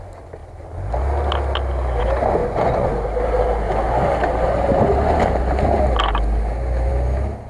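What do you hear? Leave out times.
Off-road vehicles' engines running on the track.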